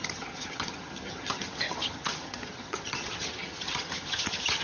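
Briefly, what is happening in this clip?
Basketball being dribbled on an outdoor hard court.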